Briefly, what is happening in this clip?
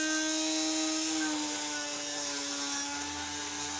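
Corded handheld power tool cutting holes in thin-wall 6-inch PVC pipe, its motor whining continuously.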